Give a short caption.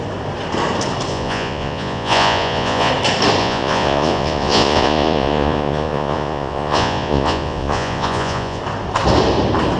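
Hockey play in front of the net: a steady scraping of skates and sticks on the rink surface, broken by several hard knocks and clacks of sticks, puck and bodies.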